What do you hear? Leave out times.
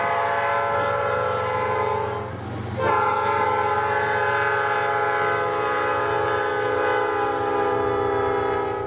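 Norfolk Southern diesel freight locomotive's air horn sounding a chord of several notes in a sequence of long and short blasts as the intermodal train approaches and passes. Between the blasts come the locomotive's engine rumble and the wheel noise of the passing double-stack cars.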